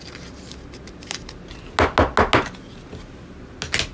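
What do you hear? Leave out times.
A foil-wrapped Panini Select football card pack being torn open.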